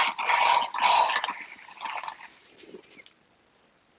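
Hand-held trigger spray bottle misting water onto the painted wardrobe door: a few quick hissing sprays, fading away after about a second and a half.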